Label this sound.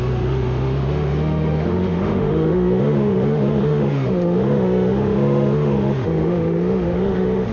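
car engine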